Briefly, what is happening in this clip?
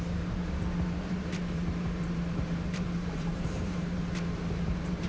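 A steady, loud mechanical hum with a rushing noise underneath.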